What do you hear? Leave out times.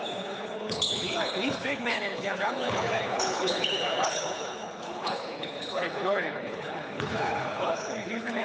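Players' voices calling out and chattering, echoing in a large gym, with a basketball bouncing on the hardwood court now and then.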